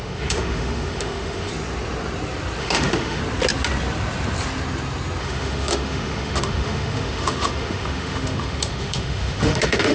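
Gas pump nozzle handled at a car's filler neck, hung back in its holder, and the car's fuel door pushed shut, giving a series of plastic and metal clicks and clunks. The loudest clatter comes near the end. A steady low rumble runs underneath.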